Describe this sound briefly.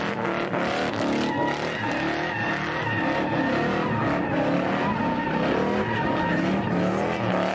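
Pickup truck doing donuts on asphalt: the engine is held at high revs, its pitch rising and falling, while the rear tires squeal without a break.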